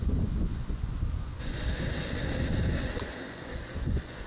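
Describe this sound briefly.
Wind buffeting the microphone.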